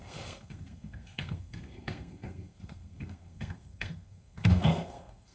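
Small plastic clicks and ticks from a camper's control panel unit being handled and pressed together on a wooden table, with one louder knock about four and a half seconds in.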